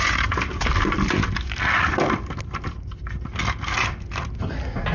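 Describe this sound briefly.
Wooden wheel chocks on steel chains being handled: a series of chain clinks and wood knocks.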